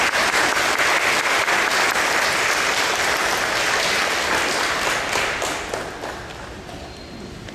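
Audience applauding, dense clapping that dies away about five and a half to six and a half seconds in.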